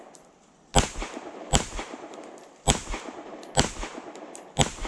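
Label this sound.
pistol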